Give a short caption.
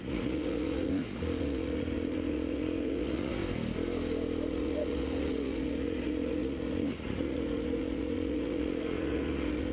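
Enduro dirt-bike engine running under load while riding, its pitch rising and falling with the throttle.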